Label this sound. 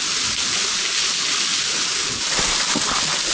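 waterfall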